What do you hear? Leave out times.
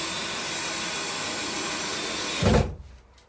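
Cordless drill driving screws into the plywood front of a wooden bench, in several bursts.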